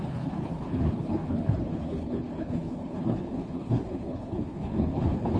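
Steady low rumble of an H0m metre-gauge model tram running on the layout, its small motor and wheels going over handbuilt track.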